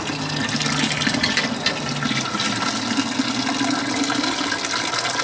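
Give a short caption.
Hot wort pouring and dripping out of a freshly lifted brew-in-a-bag grain bag back into a 10-gallon stainless steel kettle, draining the mashed grain.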